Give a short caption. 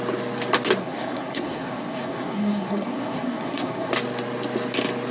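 Small clicks, taps and scrapes of computer parts being handled and unscrewed, a hand screwdriver working the screws of a graphics card.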